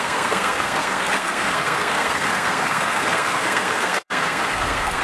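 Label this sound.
rain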